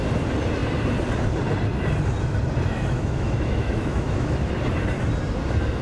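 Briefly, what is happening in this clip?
CSX double-stack intermodal freight train rolling past close by: a steady loud rumble and clatter of its steel wheels on the rails, with faint thin wheel squeals now and then.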